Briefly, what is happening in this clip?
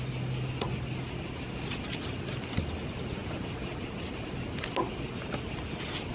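Insects chirring steadily in a high, even band, with scattered light clicks of playing cards being laid and dealt on a wooden table.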